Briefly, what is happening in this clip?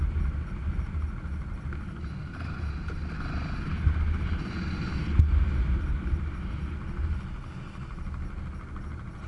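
Yamaha Raptor 700 ATV's single-cylinder engine running as the quad is ridden over sand, with a low rumble that swells and fades.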